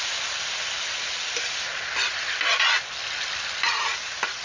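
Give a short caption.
Hot oil sizzling steadily on a large tawa.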